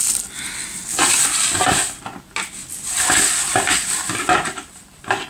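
Decorative basket straw rustling and crackling as it is pushed by hand into a small plastic basket cut from a fabric-softener bottle, with a few short taps along the way.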